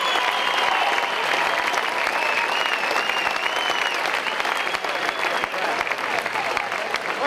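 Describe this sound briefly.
A large audience applauding steadily.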